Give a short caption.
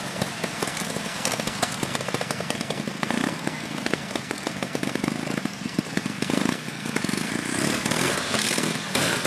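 Trials motorcycle engines picking their way through a rocky section.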